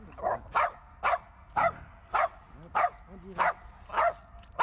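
A dog barking in a steady run of short, sharp barks, about two a second.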